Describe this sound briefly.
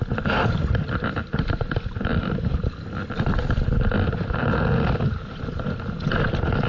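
Stand-up paddleboard paddle strokes, repeated swishes and splashes of the blade in the water, with wind rumbling on the microphone.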